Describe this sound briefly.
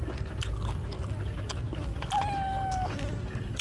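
Close-up eating sounds: sharp crunches and mouth clicks of biting and chewing crisp grilled pig head, many times over.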